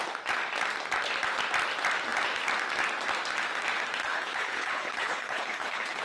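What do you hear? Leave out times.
Audience applauding at the close of a talk.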